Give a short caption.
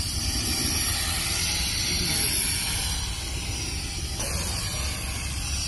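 S10 toy quadcopter's four propellers spinning with a steady high whine and hiss as it lifts off the grass and hovers.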